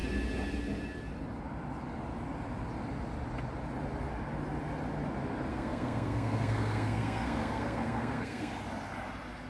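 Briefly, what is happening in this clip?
Jet airliner engine noise.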